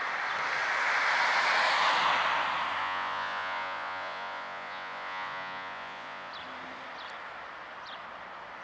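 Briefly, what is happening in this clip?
Road traffic passing.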